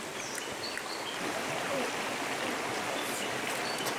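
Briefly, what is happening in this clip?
Stream water rushing steadily over stones, with a few scattered light clicks and taps.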